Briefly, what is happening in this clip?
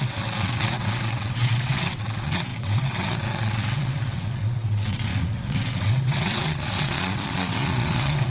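Demolition derby cars' engines revving hard and running against each other, the pitch rising and falling over and over, with a few sharp bangs.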